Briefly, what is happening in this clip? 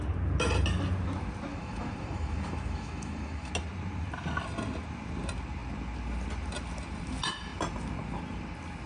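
Metal spoons clinking against porcelain plates at a meal.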